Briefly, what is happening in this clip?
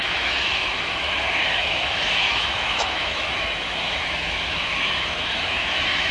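Jet engines of an Airbus A320 airliner on the runway.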